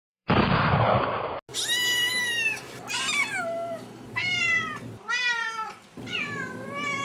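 A loud burst of gunfire lasting about a second, then a cat meowing repeatedly, about six drawn-out meows with short gaps between them.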